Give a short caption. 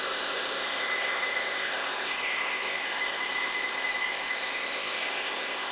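Handheld hair dryer switched on.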